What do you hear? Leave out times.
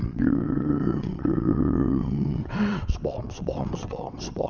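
A man's voice making wordless vocal sounds.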